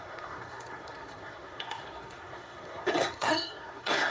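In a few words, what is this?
spoon and pan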